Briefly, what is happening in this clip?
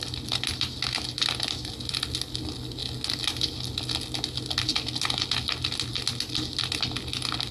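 Fireplace crackling: a dense, irregular run of small snaps and pops, over a faint steady low hum.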